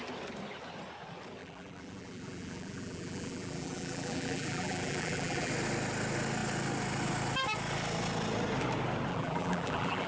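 A miniature railway locomotive's small engine running as it approaches and passes, growing louder, with the train rumbling over the track. There is a short sharp sound about two-thirds of the way through.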